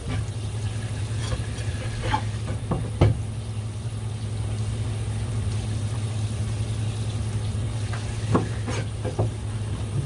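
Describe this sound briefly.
Tap water running steadily over a plastic cutting board and a cutlassfish being rinsed, with a few sharp knocks and taps on the board.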